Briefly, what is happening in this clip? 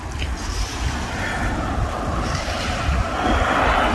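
Wind buffeting a handheld phone's microphone: an uneven low rumble over a faint, steady outdoor hiss.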